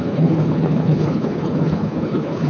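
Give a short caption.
Steady rushing rumble of wheels rolling through shallow floodwater running across a paved path, swelling and easing, with a few sharp knocks or splashes along the way.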